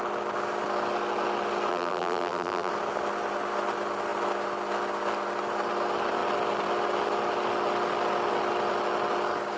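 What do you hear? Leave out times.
Two-stroke microlight engine running in flight at a steady, unchanging pitch, heard from inside the cockpit.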